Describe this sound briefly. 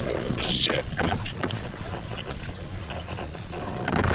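Kayak on the water.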